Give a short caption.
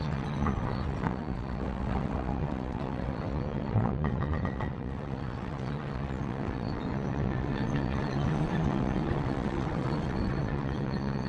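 Steady, loud vehicle noise, with scattered clanks and a few short, high squeals.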